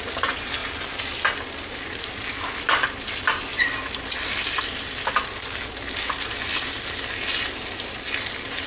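Eggs and stewed green peppers sizzling in olive oil in a hot metal pan, with a silicone spatula scraping and knocking against the pan now and then as the eggs are pushed around.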